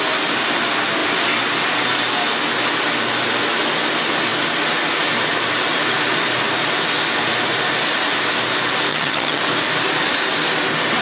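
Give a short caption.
Steady, loud rushing drone of a machine running, like a vacuum or blower, unchanging throughout.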